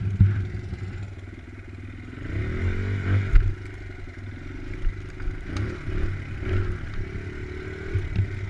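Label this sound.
dirt bike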